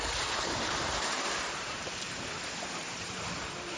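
Small sea waves washing onto a pebble shore: a steady surf hiss with wind on the microphone, louder and fuller in the first second or so.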